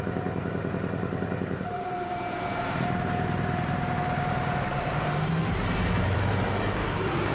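Scania R500 V8 truck engine running at speed, heard from a car driving alongside, with a fast even pulse to its rumble. About two seconds in the sound changes and a steady high whine holds for a few seconds. In the last two seconds a deeper engine rumble swells as the truck draws nearer.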